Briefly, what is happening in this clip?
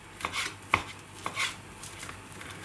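Small knife cutting boiled chicken breast into small cubes on a wooden cutting board: irregular taps of the blade on the board.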